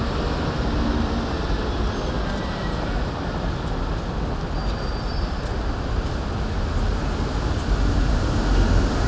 Brussels, Place Louise, Wind in the wires
At the tram stop, cold and windy, the wires aboves start moving one against another.
PCM-M10 internal microphones.